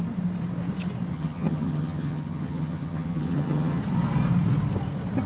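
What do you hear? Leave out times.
Raw shrimp being peeled by hand over a stainless steel bowl: faint, scattered clicks and crackles of shells coming off and dropping into the bowl, over a steady low hum.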